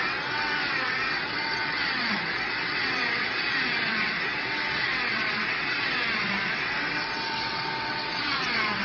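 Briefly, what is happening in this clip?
Oscillating cast saw running as it cuts through a fiberglass arm cast, its motor whine repeatedly dipping in pitch and coming back up as the blade is pressed into the cast.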